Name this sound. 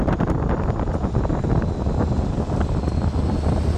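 diesel locomotive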